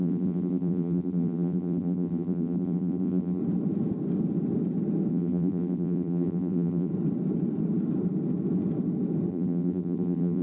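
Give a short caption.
Steady, loud drone of a Boeing 737-400's CFM56-3 turbofans and rushing air, heard inside the cabin as the airliner climbs out after takeoff. The sound holds even throughout, with no change in pitch or level.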